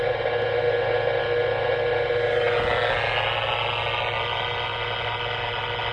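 Electrical noise from a misbehaving power line heard through a Yaesu FT-857D's speaker on the 10-metre band: a steady, loud buzzing hiss with a low hum under it, which shifts higher in pitch about three seconds in.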